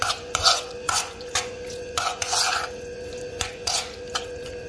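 Metal spoon stirring and scraping wet mashed fava beans around a metal bowl: about two irregular scrapes a second, over a faint steady hum.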